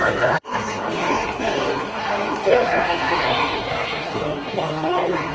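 Children and adults chattering together, with high children's voices standing out. The sound drops out for an instant just before half a second in.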